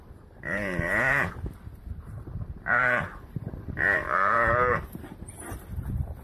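An oryx (gemsbok) bellowing in distress while being bitten and pulled down by African wild dogs: three drawn-out, moo-like bawls that bend in pitch, about half a second in, at the middle and just past the middle.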